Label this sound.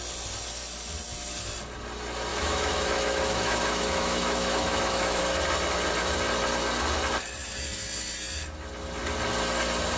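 bench grinder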